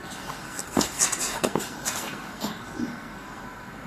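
A two-turn hammer throw's footwork heard as a quick run of sharp scuffs and taps from shoes pivoting on a concrete throwing circle. They are bunched between about one and three seconds in, over a faint steady outdoor background.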